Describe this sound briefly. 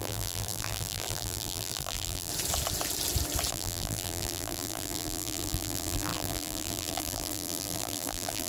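Many thin water jets from a submersible utility pump driving a homemade PVC bottle-washer manifold, spraying about 12 feet up and falling back as spray onto pavement and grass: a steady hiss of water with scattered drops hitting.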